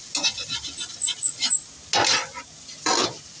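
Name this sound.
wok stirring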